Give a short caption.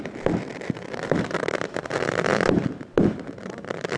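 Aerial fireworks going off in a rapid, irregular series of sharp bangs as the shells burst.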